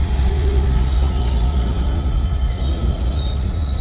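Diesel-hauled freight train rolling slowly along the track: a steady low rumble of engine and wagons, with a few brief high squeals from wheels or brakes.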